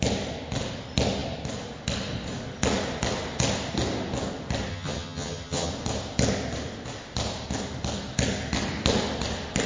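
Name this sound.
thuds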